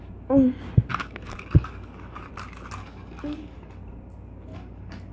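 A brief voice sound, then two soft thumps and a scatter of light clicks, settling into quiet room tone after about three seconds.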